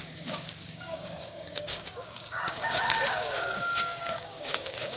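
A rooster crows once, starting about two and a half seconds in and lasting almost two seconds. Dry leaves and twigs crackle underfoot as someone walks through leaf litter.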